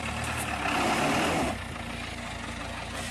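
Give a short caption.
ARO 24-series 4x4's engine labouring through deep mud and snow, revving up and easing off in turns.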